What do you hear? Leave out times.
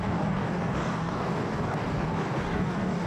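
Loud high-performance car engine sound, the revs rising and falling as the cars pull away and shift.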